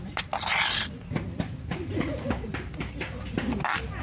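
Stone pestle knocking against a stone mortar with a sharp clack, then a metal spoon scraping the crushed paste around the mortar. Two more sharp knocks come near the end.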